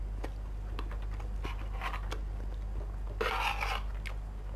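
Eating sounds: small clicks and quiet chewing of crisp fried tempeh. About three and a half seconds in there is a short, louder scrape of a metal spoon and fork on a ceramic plate.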